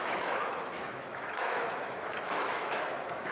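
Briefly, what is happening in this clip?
Ball and rod players knocking and clacking on a Lehmacher foosball table during fast play: many short sharp knocks at irregular times. Under them runs a steady murmur of voices from the watching crowd.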